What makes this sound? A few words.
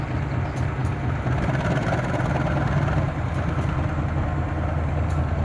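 diesel locomotive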